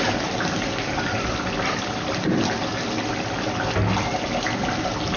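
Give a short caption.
Chicken curry simmering in an open kadai on a gas burner.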